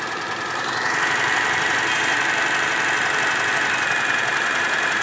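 Butterfly JHQ3010 electric sewing machine running steadily while stitching a rolled picot edge on thin fabric. It speeds up and gets louder about a second in.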